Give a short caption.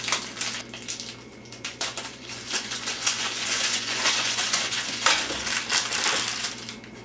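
Clear plastic film being handled, crinkling and crackling in dense, irregular bursts over a steady low hum.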